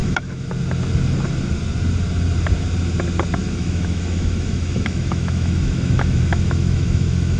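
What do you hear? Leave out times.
Sport fishing boat's inboard engine running under way, heard from inside the cabin: a steady low drone with scattered light clicks and knocks over it.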